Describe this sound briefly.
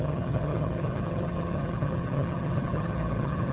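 1978 John Deere Liquifire snowmobile's two-stroke engine running steadily at cruising speed.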